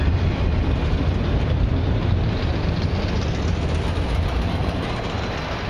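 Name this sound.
freight train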